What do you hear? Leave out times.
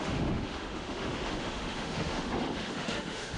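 Wind rushing over the microphone as a Nomad mountain bike rides fast down a dirt singletrack, with the tyres rolling over the dirt. The frame and chain give frequent short knocks and rattles over the bumps.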